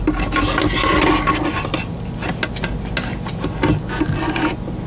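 Hands handling a red Ethernet cable and small plastic RJ45 connector parts on a wooden table: a dense run of small clicks and rustles in the first two seconds, then scattered light clicks.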